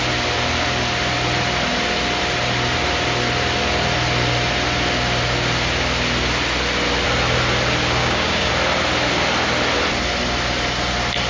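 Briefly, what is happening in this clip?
Garage fan running steadily as a broad hiss with a low hum.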